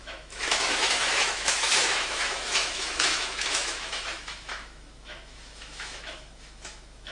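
Newspaper pages rustling and crackling as a broadsheet is turned and refolded, loud for about three seconds starting just under half a second in, then a few lighter crackles as the pages settle.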